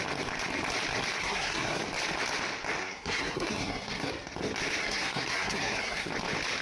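A string of 1,000 firecrackers (a Diwali ladi) going off on the ground in a rapid, unbroken run of small bangs, dipping briefly about three seconds in.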